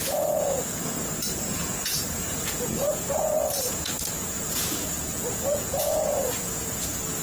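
A dove cooing three times, each call a short note followed by a longer low coo, about three seconds apart. A few light clicks come between the calls.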